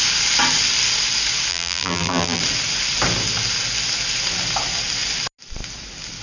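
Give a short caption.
Onions, green chillies and capsicum sizzling in oil in a non-stick pan while being sautéd, with a spatula scraping and tapping against the pan at irregular strokes.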